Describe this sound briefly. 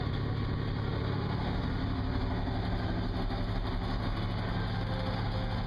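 Inboard engine of a gaff-rigged sailing ketch running at a steady pace while the boat motors along, a constant drone with an even hum.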